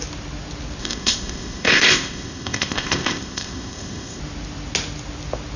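Sharp plastic clicks and light clatter as felt-tip markers are swapped: caps pulled off and snapped on, and pens set down among others. A loud double click about two seconds in, then a quick run of lighter ticks and one more click about five seconds in.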